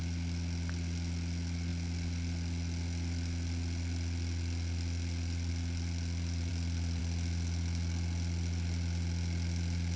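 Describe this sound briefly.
Turboprop airliner's propellers and engines droning steadily, heard inside the cabin: a deep constant hum with a few steady overtones over a wash of air noise.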